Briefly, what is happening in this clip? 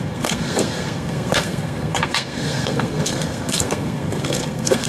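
Irregular clicks and taps of hand work on a small Briggs & Stratton engine as its air filter is taken off.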